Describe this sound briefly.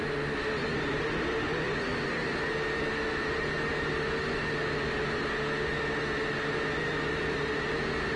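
Syma X5W toy quadcopter's motors and propellers whining steadily and loudly, heard from the drone's own onboard camera while it hovers and flies.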